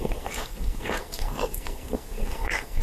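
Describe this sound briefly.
A person biting and chewing Hong Kong egg waffle, a close run of crisp crunching clicks.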